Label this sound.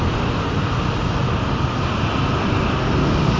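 traffic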